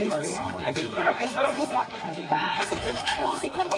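Speech only: a woman talking continuously into a handheld microphone, with other voices chattering around her.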